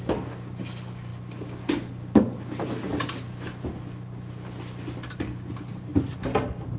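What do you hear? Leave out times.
Irregular clicks, clinks and knocks of a firefighter's bailout gear being handled: rope, metal hook and fittings, and heavy turnout gear scraping through a window opening.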